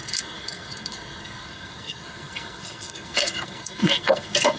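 A few short, sharp clicks and rattles of plastic connectors and metal parts being handled in an engine bay as a wiring harness is unplugged and pushed aside. There is one click about a third of a second in and a quick cluster of several near the end.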